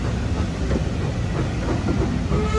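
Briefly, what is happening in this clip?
Coaches of a steam-hauled passenger train rolling past on the rails, a steady rumble with occasional sharp wheel clicks.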